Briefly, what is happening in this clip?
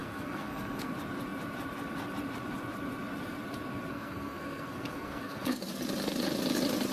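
Micro lathe run up by its small electric motor, the spindle and freshly fitted chuck spinning on a test for trueness. A steady faint whine comes first.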